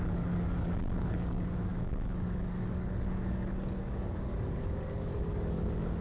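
Fiat Stilo Abarth's 2.4-litre five-cylinder engine pulling at steady revs on track, mixed with tyre and wind noise, heard from inside the cabin through a phone microphone at a very loud level.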